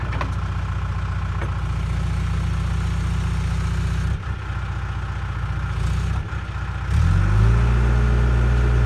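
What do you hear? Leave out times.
John Deere 310G backhoe's four-cylinder diesel engine idling steadily, with a few brief knocks.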